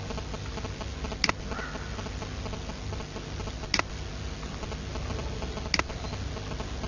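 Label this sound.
computer mouse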